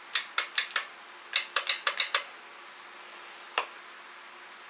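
Warn VR8 winch's control-pack solenoids clicking sharply as the remote switch is worked, in quick clusters with a last lone click, while the winch motor does not run. This is the bad clicking with no power in or out that marks the fault.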